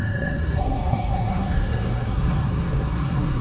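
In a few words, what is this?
level crossing alarm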